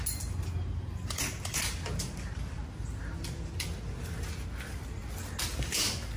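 Airsoft guns firing in single, scattered shots, with plastic BBs snapping against hard surfaces: about eight sharp pops spaced irregularly, over a low steady rumble.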